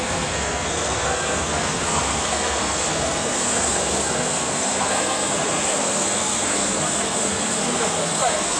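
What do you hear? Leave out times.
Indistinct chatter of a crowd in a large hall, steady throughout, over a constant low rumble.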